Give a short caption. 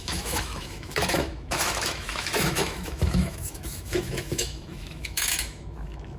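A cardboard shipping box is handled and shifted on a tabletop: scattered knocks, scrapes and rustles.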